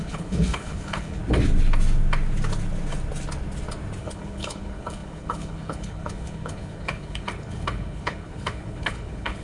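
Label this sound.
ticking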